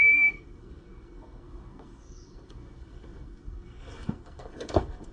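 A short, loud, high-pitched chirp right at the start. Then a quiet low hum with a few light clicks and taps near the end, as wires and a screwdriver are handled in an electric water heater's wiring box.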